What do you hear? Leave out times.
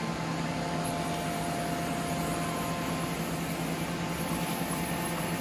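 Steady machine hum with a low drone from a powered-up Mori Seiki SL-154SY CNC lathe, with faint higher whines that come and go.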